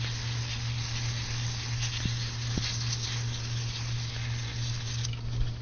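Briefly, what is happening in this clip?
Brake cleaner spraying onto a camshaft from an electric brake-clean sprayer.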